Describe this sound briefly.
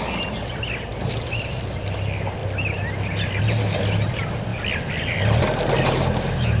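Bush ambience at a waterhole.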